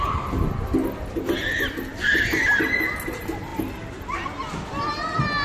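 Children's voices at play, with a long high-pitched child's call about four and a half seconds in.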